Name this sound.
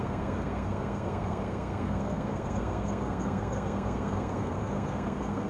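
insect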